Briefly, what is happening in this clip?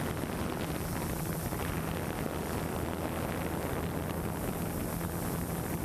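Multirotor drone's motors and propellers running with a steady, loud hum, picked up by the onboard camera's microphone, with wind rushing on the microphone.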